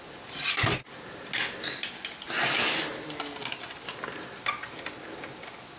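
Playing cards being handled on a tabletop while building a card house: light clicks and taps of cards being set and slid, with a brief rustle around two and a half seconds in. A soft thump comes about half a second in.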